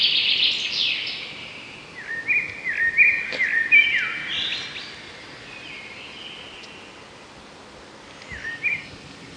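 Birds singing and calling: a fast trill at the start, then a run of short, repeated high calls, and one more call near the end, over a faint steady hiss of outdoor ambience.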